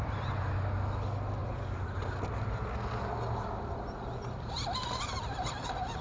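Axial AX10 radio-controlled rock crawler's electric motor and gear train running under load as it climbs a steep boulder, over a steady low hum that fades. A few short squeaks come about four and a half seconds in.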